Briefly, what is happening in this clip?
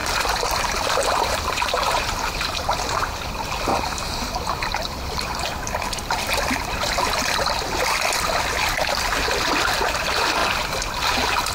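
Small ripples lapping at the shallow, stony edge of a lake: faint, irregular little splashes and trickles of water.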